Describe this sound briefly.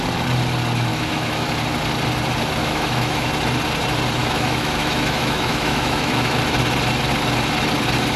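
CGS Hawk ultralight's engine and propeller running steadily.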